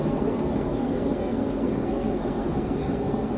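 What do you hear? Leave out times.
Steady roadside traffic rumble.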